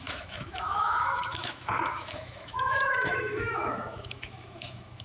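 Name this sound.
voice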